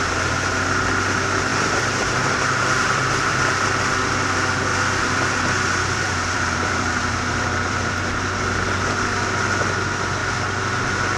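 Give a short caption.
Motorcycle cruising at a steady speed: wind noise over a steady engine hum.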